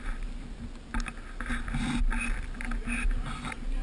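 Irregular crunching and scraping on icy snow, with several sharp knocks and a low rumble of wind or handling on the microphone.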